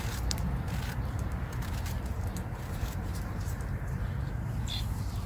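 Outdoor ambience: a steady low rumble with scattered light clicks, and a brief high chirp about four and a half seconds in.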